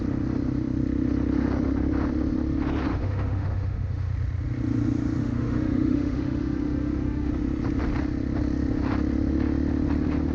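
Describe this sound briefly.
2004 Yamaha Bear Tracker ATV's single-cylinder four-stroke engine with an FMF exhaust running under way.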